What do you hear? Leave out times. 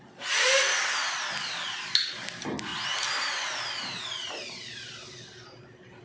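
A power tool's electric motor whirring in two runs.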